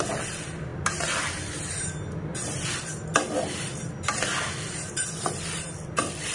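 Metal spatula stirring and turning whole green moong beans as they dry-roast in a nonstick pan: faint rattling swishes of the dry beans, about one stroke a second, stopping abruptly just before the end.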